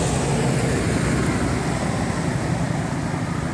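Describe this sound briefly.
Steady hum of a motor vehicle engine running.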